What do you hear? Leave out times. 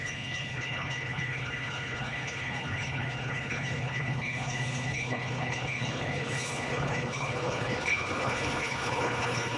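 Metra commuter train approaching a grade crossing, its horn blowing the crossing signal of long, long, short, long blasts while the crossing bell rings steadily.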